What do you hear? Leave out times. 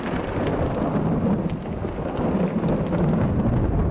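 A long roll of thunder over heavy rain.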